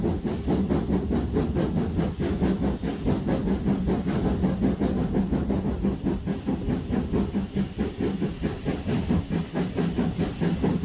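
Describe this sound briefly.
Steam locomotive 7822 Foxcote Manor, a GWR Manor class 4-6-0, running under steam: its exhaust beats in a quick, steady rhythm over a continuous hiss of steam.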